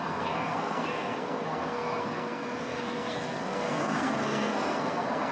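Steady road traffic noise, swelling as a vehicle passes about three and a half seconds in, with a couple of faint short bird chirps about half a second in.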